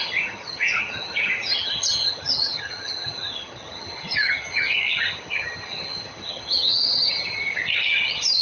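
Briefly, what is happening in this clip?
Small songbirds calling: scattered short, high chirps and thin notes.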